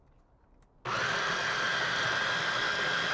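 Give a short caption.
Cuisinart Smart Stick hand-blender motor driving its mini food-processor attachment, pureeing roasted red peppers in liquid: a steady high motor whine.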